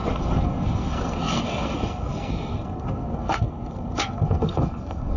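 Wind buffeting the microphone over water around a kayak, a steady low rumble, with a few sharp knocks in the second half.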